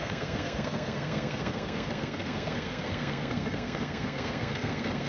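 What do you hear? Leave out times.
Single-shaft shredder running under load, its toothed rotor tearing PE aluminized film.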